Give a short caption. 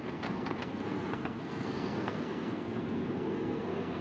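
A pack of BriSCA F1 stock cars' V8 engines running together as they circulate the track, a loud, steady mass of engine noise.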